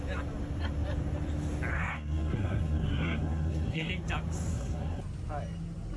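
Steady low rumble of a bus's engine and running gear heard inside the passenger cabin, with voices talking over it.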